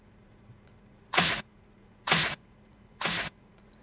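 A drum-machine clap sample played three times, about a second apart, each a short sharp hit, the last one quieter. It runs through a software compressor with a hard knee and its threshold pulled down, so the compression is pretty intense and apparent.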